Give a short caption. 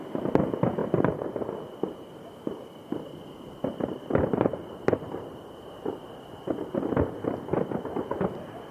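Aerial firework shells bursting in a display.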